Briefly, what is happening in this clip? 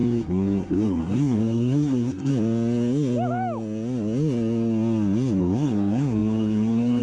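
Two-stroke dirt bike engine revving up and down over and over as the throttle is worked.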